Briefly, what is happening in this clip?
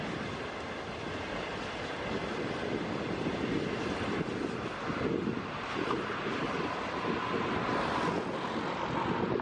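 Electric passenger train, an SS7E locomotive and 25T-series coaches, passing at speed: the wheels clatter over the rails in a dense rolling noise.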